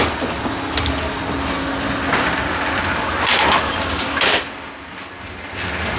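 Metal door of a train carriage being worked: clicks and knocks from the handle and latch, then a loud bang about four seconds in as it shuts, over the steady running noise of the train.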